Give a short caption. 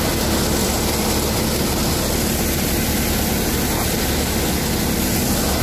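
A paddy thresher driven by a John Deere 5055E diesel tractor, running steadily while it threshes rice, grain pouring from its chute into a metal bowl.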